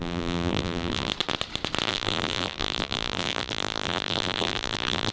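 Category 1 ground-bloom firework with crackle burning on the ground. A faint hiss for about a second, then a fast, dense run of crackling pops that stops near the end.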